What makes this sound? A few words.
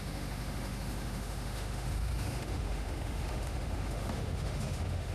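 jeep engine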